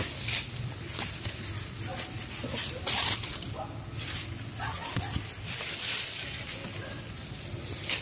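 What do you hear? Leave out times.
Hand scraping and brushing through loose dry soil and grass stems: irregular rustling scrapes.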